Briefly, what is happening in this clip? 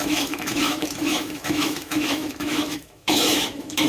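Metal spatula stirring a thick, starch-thickened sauce in a wok.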